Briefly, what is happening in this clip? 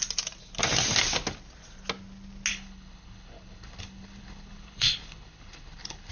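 A plastic flip-top cap on a tube of hand cream being worked open by hand.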